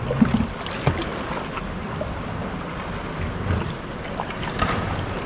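Kayak paddling on calm lagoon water: soft splashes and drips from the paddle blades, with a few short sharp ticks along the way.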